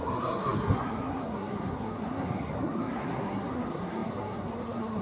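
Steady rumble of city traffic, with wind on the microphone. A brief high whine rises and falls about half a second in.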